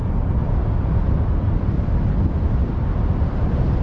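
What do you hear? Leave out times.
Road noise of a car driving on a motorway.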